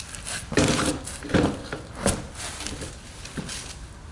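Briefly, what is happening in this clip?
Irregular knocks and clunks of a heavy QS 8 kW hub-motor wheel being manoeuvred into a motorcycle swingarm, its axle bumping and scraping against the dropouts as it is lined up, with handling noise between the knocks.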